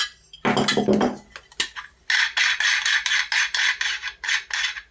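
A sharp metal click and a knock of handling, then a fast run of metal-on-metal scraping strokes, about five a second, as a metal spacer is spun down the outer barrel's long thread.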